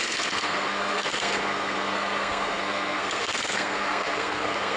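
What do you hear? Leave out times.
Sewing machine stitching in three short spurts as fabric is guided around a curved neckline seam, with a few light clicks and a steady low hum in between.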